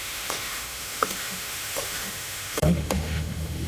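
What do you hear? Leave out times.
Beef sizzling in a steel wok as it is stir-fried, a metal ladle now and then clicking and scraping against the pan.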